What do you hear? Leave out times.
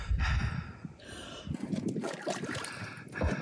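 A woman breathing hard and gasping in ice-cold water.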